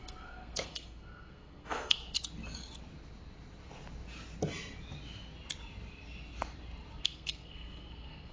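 Scattered light clicks and handling noises of cloth being moved at a sewing machine that is not running, with a few sharp snips of small scissors trimming thread near the end.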